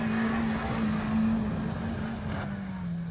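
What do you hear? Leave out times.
4x4 off-road vehicles' engines revving hard through deep mud and slush, the engine pitch rising and falling again and again as the wheels spin and throw up mud.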